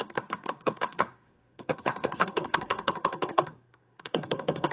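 A red plastic funnel rattling against the neck of a glass bottle as it is jiggled: rapid clicking, about nine clicks a second, in three runs with short pauses between them.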